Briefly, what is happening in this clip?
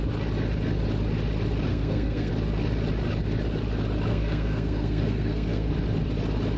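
A ferry's engines running steadily: a constant low hum under a broad rushing noise, with no change in pitch or level.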